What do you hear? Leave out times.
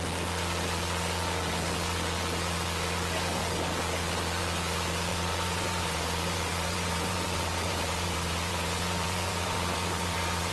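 Boat engine running steadily at speed, a loud constant drone, with the hiss of water spray and rushing air along the hull.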